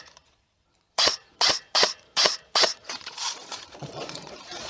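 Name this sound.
airsoft gun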